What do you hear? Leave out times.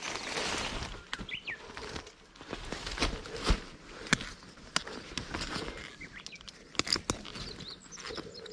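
Rustling and crackling of undergrowth close by, with scattered sharp snaps, as someone works through brush picking fern shoots; small birds chirp briefly a couple of times.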